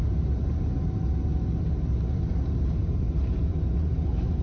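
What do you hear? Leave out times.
Airliner cabin noise as the plane rolls along the ground: the jet engines run steadily under a loud, even low rumble, with a faint steady whine that comes and goes.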